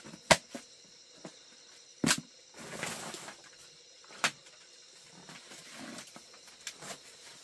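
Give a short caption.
Scattered sharp knocks and clicks.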